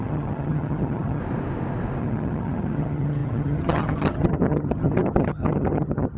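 Steady road and engine noise inside a moving car. About three and a half seconds in it gives way to irregular gusts of wind buffeting the microphone.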